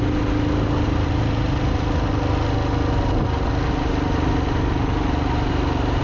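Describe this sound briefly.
Royal Enfield Himalayan 450's single-cylinder engine running steadily at an even engine speed.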